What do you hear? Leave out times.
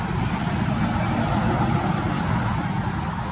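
Forest ambience.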